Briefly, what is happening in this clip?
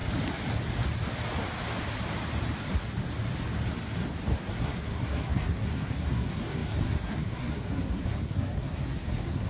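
Wind buffeting the microphone over the steady rush of lake water churned up by a moving boat.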